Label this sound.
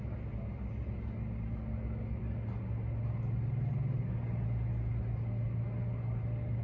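pushback tug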